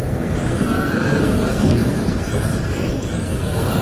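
Electric RC touring cars with modified-class brushless motors racing on a carpet track, their high-pitched motor whines rising and falling as they accelerate and brake through the corners, over a steady low rumble.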